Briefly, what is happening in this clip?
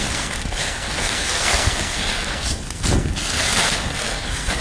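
Large pile of shredded paper burning in the open: a steady rushing flame noise that swells several times, with a few sharp crackles.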